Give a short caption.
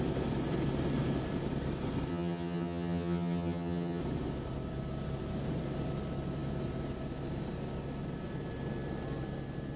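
Helicopter in flight, its engine and rotor running with a steady low hum and rushing noise, heard from inside the cabin.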